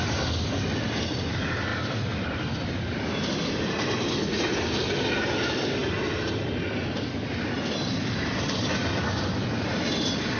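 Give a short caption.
Double-stack intermodal container train rolling past at close range: a loud, steady rumble of steel wheels on the rails.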